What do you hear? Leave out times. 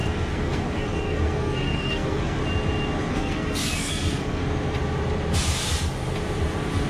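Busy city street traffic with heavy vehicles' engines running.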